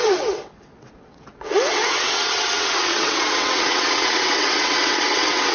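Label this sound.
chainsaw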